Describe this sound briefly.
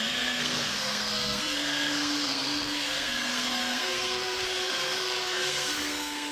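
Angle grinder with a flap disc sanding the flat of a steel knife blade; its motor whine wavers as the disc is pressed on and eased off.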